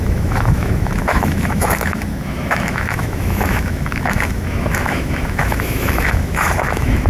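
Footsteps of a person walking outdoors: irregular crunching steps, about one or two a second, the sharpest about one and two seconds in, over a steady low rumble.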